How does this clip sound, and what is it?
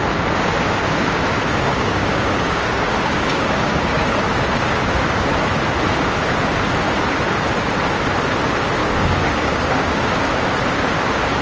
Moderate tropical rain pouring on a house garden. Recorded in Reunion Island on January 2022.
Recorded with : Zoom H1 stereo mic (1st gen)